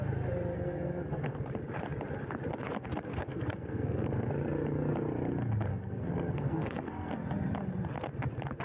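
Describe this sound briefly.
Small motorcycle engine running at low speed, its note rising and falling with the throttle.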